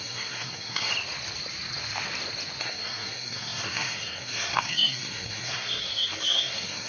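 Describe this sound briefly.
Origami paper being handled and creased by hand, with soft crinkles and scattered light ticks, over a steady high-pitched tone and a low hum.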